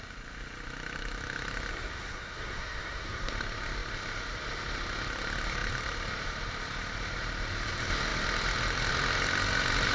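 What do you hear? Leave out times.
Yamaha XT350's single-cylinder four-stroke engine running steadily at cruising speed, with wind noise on the microphone. The owner calls the bike slightly misfiring.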